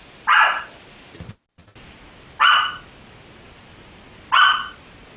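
A dog barking three single barks, about two seconds apart. The audio cuts out completely twice for a moment, as on a glitchy call connection.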